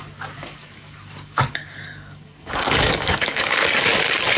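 Thin plastic packaging crinkling and rustling as it is handled. It starts a little over halfway through, after a single light knock.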